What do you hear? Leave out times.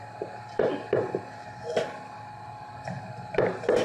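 Parboiled rice being scooped by hand from a plastic bowl and dropped into a steel cooking pot.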